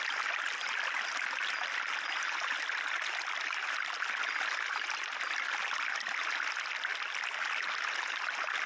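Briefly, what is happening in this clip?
Spring water trickling steadily along a moss-covered limestone tufa channel, a fine, even rippling with no pauses.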